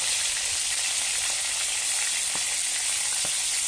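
Oil sizzling steadily in a steel kadai as pieces of food deep-fry, with a few faint pops.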